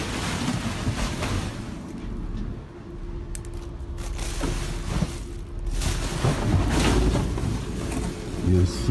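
Plastic bags and cardboard rustling and crinkling in several bursts as things in a dumpster are shifted and handled, with a sharp click partway through; a man's voice comes in near the end.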